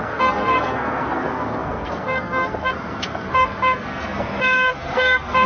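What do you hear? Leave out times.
A car horn sounding in short, repeated beeps, in several groups, over steady traffic noise.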